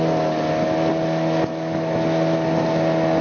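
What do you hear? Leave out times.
Outboard motor of a long wooden river canoe running at a steady speed, one unchanging engine drone, with water rushing and splashing past the hull.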